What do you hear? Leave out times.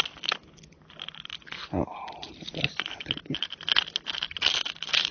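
Fishing pliers working the treble hooks of a topwater spook lure out of a hooked smallmouth bass.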